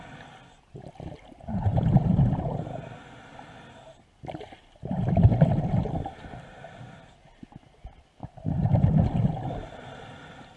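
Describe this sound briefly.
Diver breathing through a regulator underwater.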